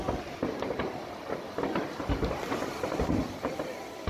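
Fireworks display: aerial shells bursting in an irregular run of bangs, about three or four a second, the loudest a little past three seconds in and again just before the end.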